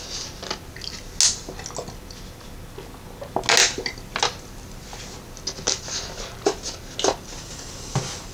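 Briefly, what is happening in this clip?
Shrink wrap crinkling and tearing as it is peeled off a sealed box of trading cards, in scattered sharp crackles and short rustles.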